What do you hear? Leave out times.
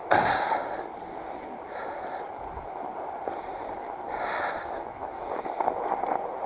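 Fat bike's wide tyres rolling through snow, with the rider breathing hard in a regular rhythm.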